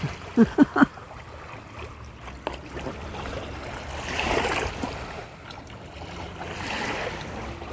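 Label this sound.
waves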